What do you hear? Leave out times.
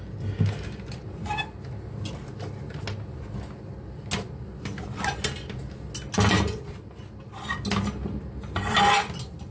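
Electrical cable and small objects being handled on a wooden workbench: scattered clicks, knocks and light clinks at an uneven pace, with a few louder clusters of knocks.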